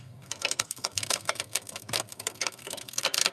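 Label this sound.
knife chopping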